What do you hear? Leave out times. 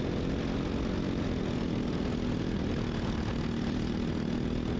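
Racing kart engine running hard, its pitch climbing along the straights and dropping sharply several times as it slows for corners, over a steady rush of noise.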